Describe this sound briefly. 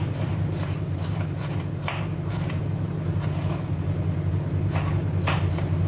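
Kitchen knife slicing radishes on a wooden cutting board.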